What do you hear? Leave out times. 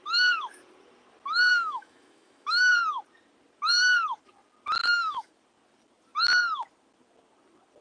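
Young kittens meowing repeatedly.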